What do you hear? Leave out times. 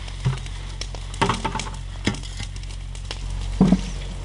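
Potatoes being dug by hand from loose garden soil: soil and plant tops rustling.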